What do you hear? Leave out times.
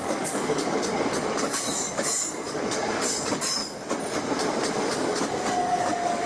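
Class 377 Electrostar electric multiple unit running close past, wheels clicking over the rails.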